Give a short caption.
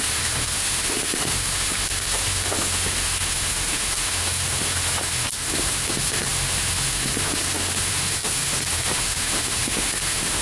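Steady rain falling, with many separate drops striking close by as sharp ticks over an even hiss and a low, steady rumble underneath.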